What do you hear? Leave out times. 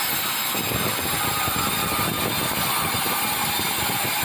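Large band sawmill running steadily as it saws a red meranti log.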